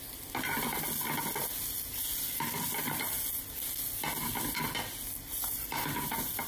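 Sliced carrots, onions, garlic and mushrooms sizzling in olive oil in a frying pan over a gas flame, stirred with a metal spoon and tossed in the pan in four bouts.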